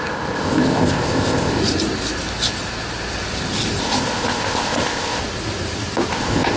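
Chef's knife sawing crosswise through a blacktip shark's body to cut steaks on a plastic cooler lid: soft scraping and rubbing with small clicks, and one sharp knock about five and a half seconds in.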